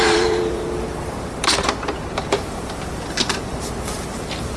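Telephone line tone of two steady pitches sounding from the handset after the other party has hung up, fading out about a second in. About one and a half seconds in, a sharp click as the handset is set down, followed by a few lighter clicks and knocks.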